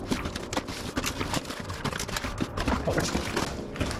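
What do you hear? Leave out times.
Taped cardboard packaging being pulled and torn open.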